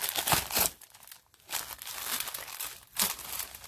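Clear cellophane bag with shredded plastic filler crinkling as it is handled, in two bouts with a short lull about a second in.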